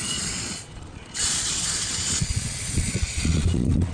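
Grey aerosol spray paint can hissing as it sprays: a short spray, a brief pause about a second in, then a louder, longer spray that settles into a steadier hiss. A low rumble comes in near the end.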